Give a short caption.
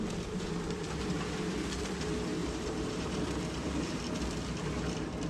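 Small portable concrete mixer running, its drum turning and churning wet concrete as it is tipped to pour into a wheelbarrow.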